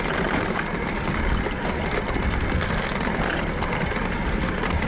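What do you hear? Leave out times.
Mountain bike rolling fast downhill over a bumpy grass and leaf track: a steady rumble of wind over the handlebar microphone and tyres on turf, with frequent small rattles and clicks from the bike jolting over bumps.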